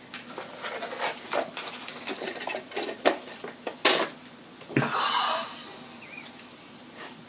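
A cardboard box being batted, pushed and climbed on by a kitten at play: scattered taps, knocks and rustles of cardboard on carpet, with a few sharp clicks and a longer scraping rustle about four and a half seconds in.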